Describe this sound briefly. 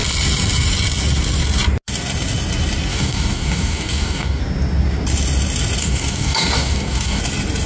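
Arc welding at a bulldozer final drive hub.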